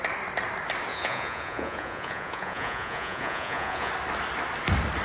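Table tennis ball clicking against bats and table in quick, fairly even succession, about three clicks a second, over a steady hall noise. A heavy thump comes near the end.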